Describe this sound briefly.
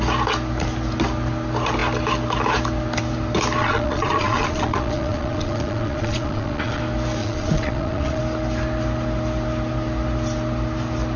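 Plastic card sleeves rustling and crinkling.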